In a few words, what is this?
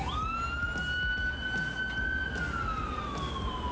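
siren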